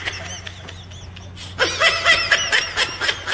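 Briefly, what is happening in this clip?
High-pitched laughter in quick, rhythmic bursts.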